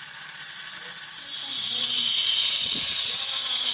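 Handheld angle grinder running with a high whine, then cutting into a floor tile from about one and a half seconds in, the cut much louder and hissier than the free-running disc.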